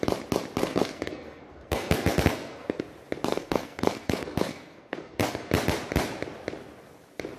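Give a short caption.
Multi-shot fireworks cake firing.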